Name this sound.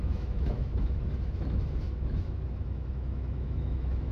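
bus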